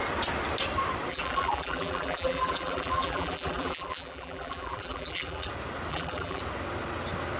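Eating sounds: sharp clicks and cracks, as of crab shell being broken and chewed, scattered over the first half, with a steady low rumble underneath.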